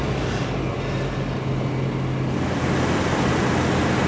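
Car engines idling and creeping along in slow traffic: a steady low engine hum.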